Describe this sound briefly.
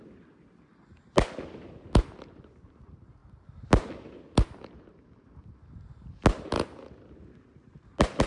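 Pyrostar Atlas Moons 12-shot aerial cake firing.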